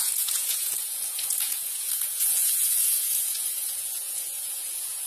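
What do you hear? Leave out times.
Grated coconut sizzling in hot fat in a pan: a few clicks.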